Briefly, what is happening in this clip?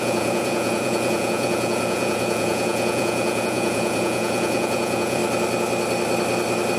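CNC gear-cutting machine running as its rotating tool machines the teeth of a large spiral bevel gear.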